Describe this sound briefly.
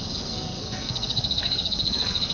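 An insect trilling in rapid, evenly pulsed high chirps.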